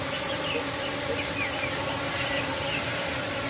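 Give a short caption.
Insect chorus chirring.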